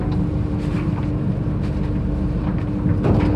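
Inside an Alstom Metropolitan C830C metro car standing at a station: a steady electrical hum over a low rumble. About three seconds in, the passenger door slides open and the sound grows louder and noisier.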